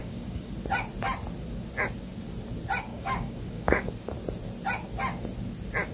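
Recorded dog barks played faintly through a phone speaker from a dog-translator app: a string of short, separate yaps, one to two a second, with a sharp knock about three and a half seconds in.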